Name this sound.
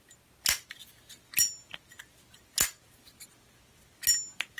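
lighter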